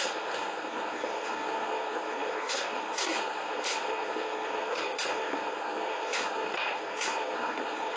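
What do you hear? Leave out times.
Ratchet of a hand winch clicking as its handle is cranked to tension a line under load climbing past 500 pounds. It starts with a quick run of clicks.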